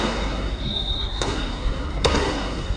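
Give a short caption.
Badminton rally.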